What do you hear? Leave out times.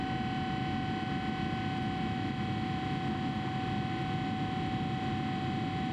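Boeing 777-300ER in flight heard from inside the cabin beside its GE90-115B turbofan: a steady rush of engine and air noise with a steady high whine from the engine.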